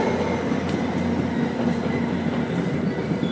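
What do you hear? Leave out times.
NJ Transit push-pull train, a GP40PH-2 diesel locomotive leading Comet coaches, passing close at speed.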